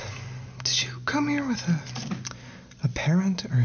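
A man murmuring and half-whispering under his breath in two short stretches, with no clear words. A few soft computer-keyboard clicks and a low steady hum sit underneath.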